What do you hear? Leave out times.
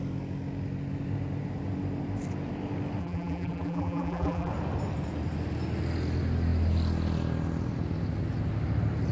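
A motor vehicle engine runs steadily.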